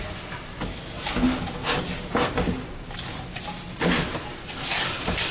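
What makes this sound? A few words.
paintbrush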